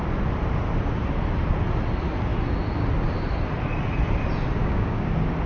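Steady rumble of road traffic with outdoor ambience.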